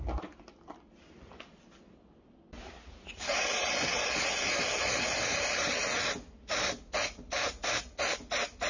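Aerosol spray sunscreen hissing from a small can in one steady spray of about three seconds, starting a little past a third of the way in. It is followed by a quick run of about ten short swishes, three or four a second.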